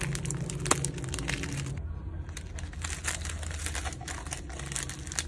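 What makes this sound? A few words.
snack wrapper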